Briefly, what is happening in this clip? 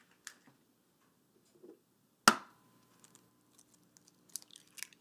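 Eggs being cracked by hand into a glass bowl: faint crackles and clicks of eggshell breaking.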